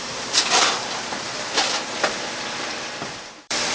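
Rustling handling noise from a hand-held camera being carried, with a few louder scuffs in the first half. Near the end it fades out and cuts to a steady low hum with light room noise.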